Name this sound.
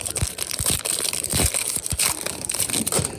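foil wrapper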